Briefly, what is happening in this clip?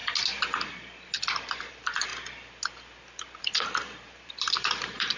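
Typing on a computer keyboard: quick bursts of keystrokes with short pauses between them.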